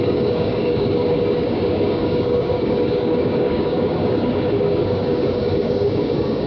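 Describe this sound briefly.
Elevated metro train running at speed, heard from inside the car.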